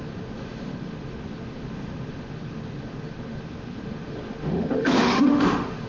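Steady low background hiss, then near the end a person coughing: a loud, short burst of two or three coughs.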